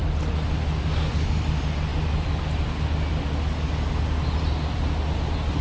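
Steady low outdoor background rumble, even throughout, with no distinct events.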